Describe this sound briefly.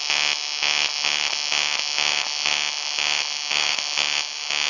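TIG welding arc running on pulsed current.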